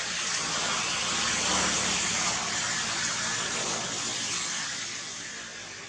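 A motor vehicle passing: a rushing noise that swells to its loudest about one and a half seconds in, then slowly fades, and cuts off abruptly near the end.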